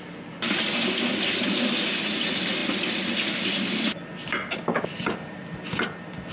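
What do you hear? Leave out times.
Kitchen knife chopping vegetables on a wooden cutting board.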